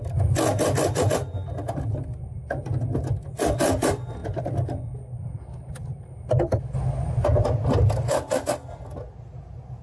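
Hand-tool work inside a new electrical meter socket: three short runs of quick rasping strokes, about six a second, with a single sharp click about six and a half seconds in, over a steady low rumble.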